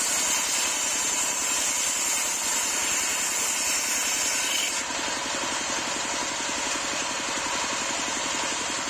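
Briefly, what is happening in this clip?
Horizontal single-cylinder diesel engine running steadily with a fast, even beat, belt-driving a circular saw bench.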